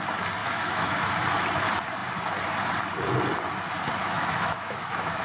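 Steady sizzling hiss from a pan of frying vegetables, chicken and shrimp as a heap of soaked glass noodles is added to it.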